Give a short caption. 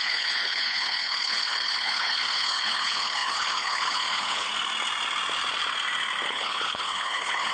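Electric model train locomotives running on track: a steady whirring of motors and gears with wavering whine, and a few clicks of wheels over the rails.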